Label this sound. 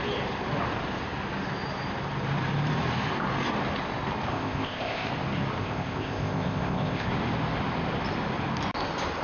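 van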